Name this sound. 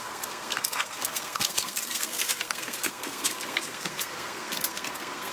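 dog collar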